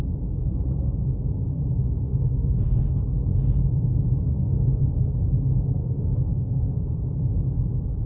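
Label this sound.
car interior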